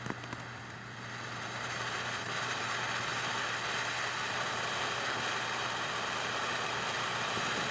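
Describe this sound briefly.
TNT 'Go Beyond' ground fountain firework spraying sparks with a loud, steady hiss and a few crackles.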